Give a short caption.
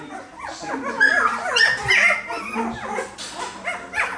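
A litter of 22-day-old wire-haired fox terrier puppies crying: many short, overlapping high whimpers and yips.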